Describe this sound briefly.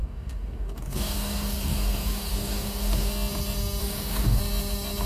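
A few light clicks at the steering column.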